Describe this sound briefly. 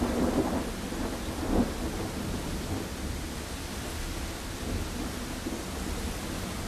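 Thunderstorm.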